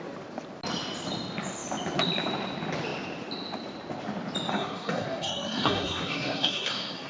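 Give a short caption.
Handball practice on an indoor court: balls bouncing and thudding on the wooden floor, with sports shoes squeaking and players' voices calling out, echoing in a large hall.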